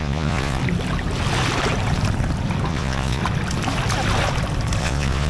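Water lapping and splashing under a steady low wind rumble on the microphone, with scattered small splashes and clicks.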